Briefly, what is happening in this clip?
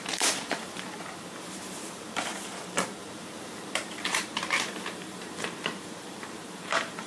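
Hands handling an iPod Shuffle dock and its plastic packaging: scattered small clicks, taps and light rustles of plastic.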